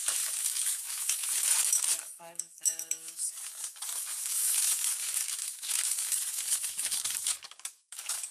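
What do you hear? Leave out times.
Thin plastic shopping bag and tissue paper crinkling and rustling as hands rummage through the bag and unwrap items.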